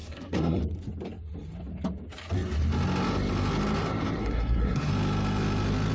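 Suzuki Samurai's four-cylinder engine idling with a few knocks, then revving up about two seconds in as the rig pulls away, and running steadily under load.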